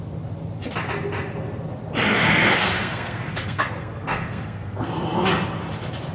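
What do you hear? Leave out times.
Star Trac plate-loaded chest press worked through a set under four 45 lb plates: clunks and knocks from the lever arms and plates, with a man's strained grunts and exhalations on the heavy pushes, over a steady low hum.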